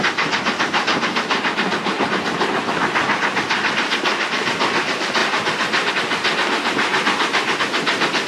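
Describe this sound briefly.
Steam-hauled train heard from the window of a moving coach. The BR Standard 4 class 2-6-0 steam locomotive works ahead with a quick, even rhythm of exhaust beats and hiss, over the clickety-clack of the coaches' wheels on the rail joints.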